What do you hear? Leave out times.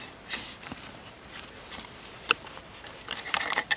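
Garden fork tines scraping and crunching through dry soil in short irregular strokes, with a few sharp clicks, over a steady high-pitched drone of insects.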